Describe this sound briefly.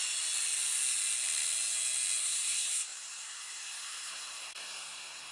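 Angle grinder with a cut-off disc starts up and runs.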